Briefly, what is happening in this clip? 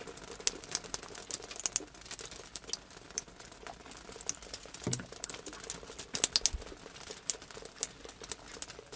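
Water simmering in a metal pot around a sealed plastic cup of tea: faint, irregular small crackles and pops over a low steady hum.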